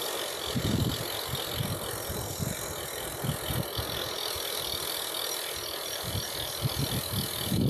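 Bicycle coasting with its rear freewheel ticking, and occasional brief low wind buffets on the microphone.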